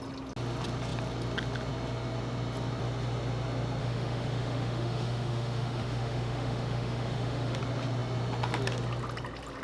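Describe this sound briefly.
Kitchen food preparation against a steady appliance hum.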